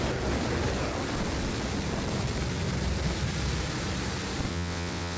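Blue Origin New Shepard rocket's single BE-3 engine firing at liftoff and during the climb: a loud, steady noise, heaviest in the low end.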